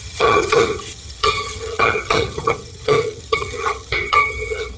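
Wooden spatula knocking and scraping against a large frying pan while stir-frying rice, irregularly about two strokes a second, each knock with a brief ring from the pan. Faint sizzle of the rice frying underneath.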